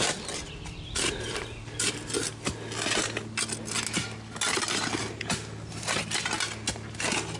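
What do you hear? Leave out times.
Digging by hand in soil packed with broken porcelain and glass: irregular scrapes and crunches of a tool in the dirt, with shards clinking against each other.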